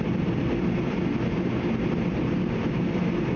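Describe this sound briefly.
Steady low hum of a radio-controlled scale model excavator running as it digs, with no separate knocks or changes.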